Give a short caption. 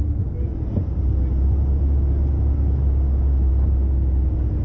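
Jeep engine running under load with a steady low rumble and a slightly wavering engine note, towing a stuck vehicle through soft sand on a kinetic rope.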